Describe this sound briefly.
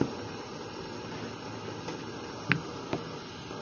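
Several sharp clicks and knocks as gypsum dental models with soldered orthodontic appliances are handled and set down on a ceramic soldering pad, over a steady low hiss.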